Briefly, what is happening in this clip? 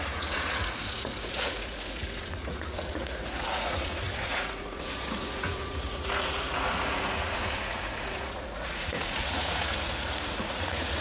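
Beaten eggs sizzling in hot oil in a wok as a wooden spatula stirs and scrapes them, with scattered light clicks of the spatula against the pan.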